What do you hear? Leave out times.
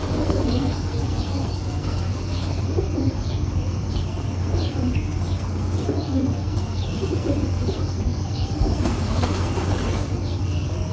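Pigeons cooing again and again while feeding.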